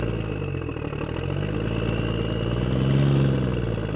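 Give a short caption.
A motor vehicle engine idling steadily.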